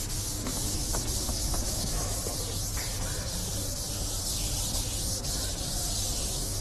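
Chalkboard eraser wiping chalk off a chalkboard, a steady scrubbing hiss that stops near the end.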